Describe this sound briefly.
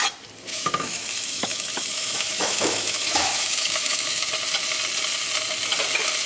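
Chopped bacon sizzling in a hot skillet, with a wooden spatula scraping and pushing the pieces around.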